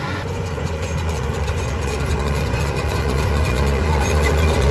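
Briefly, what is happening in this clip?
Heavy diesel engine of a Shantui DH17C2 bulldozer running steadily as the machine works, its loudness swelling and easing.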